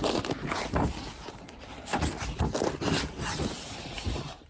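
Pages of a hardcover storybook being turned and handled: a series of brief papery rustles and flicks that fade out near the end.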